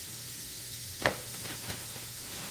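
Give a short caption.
Cold water running steadily from a kitchen tap over raw pork chops being rinsed in the sink.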